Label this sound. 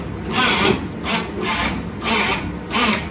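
lifting gear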